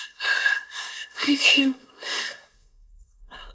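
A woman's short, breathy gasps, about six in quick succession, some with a little voice in them, then quiet about two and a half seconds in.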